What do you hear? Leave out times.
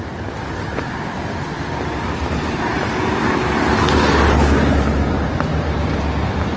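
A car approaching and passing close by on a narrow street.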